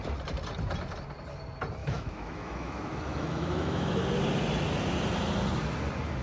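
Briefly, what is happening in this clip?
Mack LR garbage truck's diesel engine driving close past, rattling, with a hiss from its air brakes.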